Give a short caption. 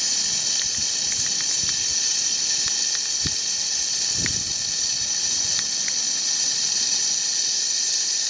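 A shower running, its spray making a steady hiss, with irregular low thuds scattered through it.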